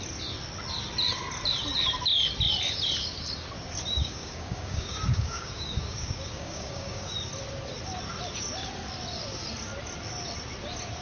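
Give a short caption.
Rural pondside ambience.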